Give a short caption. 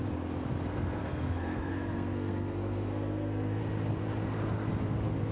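Single-cylinder engine of a 2018 Honda Forza 300 scooter with an aftermarket exhaust, running under way. Its note climbs and drops back several times as the throttle is opened and eased, over a steady hiss of wind and road noise.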